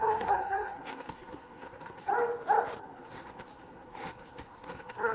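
A dog barking in three short bouts of two to four quick barks: one at the start, one about two seconds in and one near the end.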